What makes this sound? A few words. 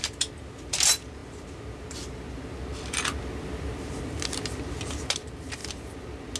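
cordless screwdriver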